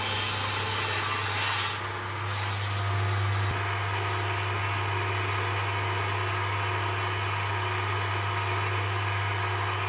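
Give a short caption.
Table saw running with a steady motor hum.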